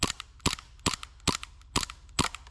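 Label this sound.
airsoft pistol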